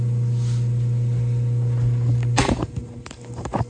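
A steady low electrical hum that drops sharply in level about two and a half seconds in. A few short knocks and rubs from the vinyl-covered panel and bench being handled follow.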